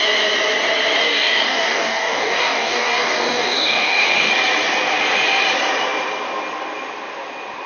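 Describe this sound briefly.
Class 350 Desiro electric multiple unit passing close by, its traction motor whine rising slowly in pitch over the rail noise.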